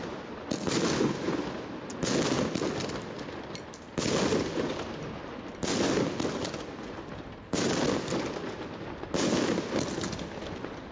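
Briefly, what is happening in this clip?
Salute firework cake (Röder Vorschlaghammer, made by GAOO) firing its shells one after another.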